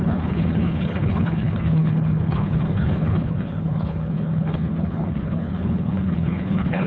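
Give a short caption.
Steady low drone and rumble of a moving vehicle's engine and road noise, heard from on board.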